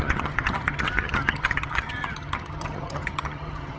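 Hand clapping and shouts of 'brawo' cheering a goal. The clapping is dense for the first couple of seconds, then thins out and quietens.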